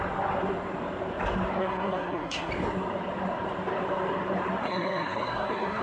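CAF FE-07 Metro train running on steel wheels, heard from inside the driver's cab: a steady running rumble with a constant hum. Two sharp knocks come about a second and a half and two seconds in, and a thin high tone joins about four and a half seconds in.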